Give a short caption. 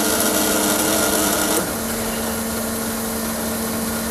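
A set of Honda S2000 fuel injectors on an injector test bench, pulsed rapidly at a simulated 8000 rpm with a 6 ms pulse to see whether they break down at high revs. It is a steady mechanical buzz with a steady tone.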